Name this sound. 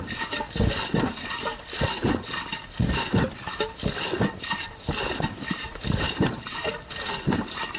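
butter churn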